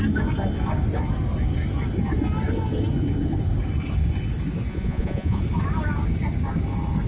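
Steady rumble of a Boeing 767 airliner cabin on approach, the engine and airflow noise heard from a window seat, with faint voices over it.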